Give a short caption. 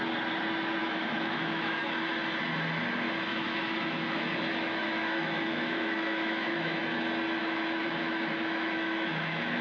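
Two electric guitars played through effects pedals and amplifiers as a loud, dense wall of distorted noise.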